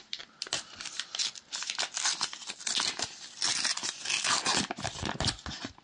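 A trading-card booster pack wrapper being torn open and crinkled, a run of rips and crackles that stops near the end.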